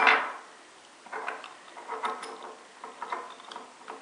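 Metal mounting bracket and its pin handled and fitted onto the rod end of a linear actuator: a sharp knock just after the start, then a scatter of lighter clicks and taps.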